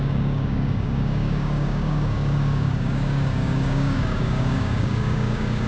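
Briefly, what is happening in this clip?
Kawasaki KRX side-by-side's engine running steadily at low revs, with a constant low hum and a slight waver in pitch.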